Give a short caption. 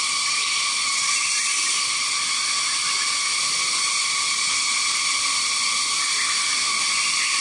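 Steady high-pitched insect drone of forest ambience, in several layered pitches, with short faint chirps scattered through it.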